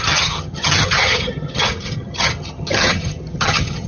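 Kitchen knife slicing through a cabbage onto a wooden chopping board, shredding it in crisp, even strokes at about two a second.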